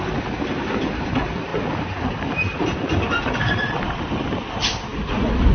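Loaded cargo truck driving up a ferry's steel bow ramp, its engine and the ramp rumbling steadily. A short high hiss comes about four and a half seconds in.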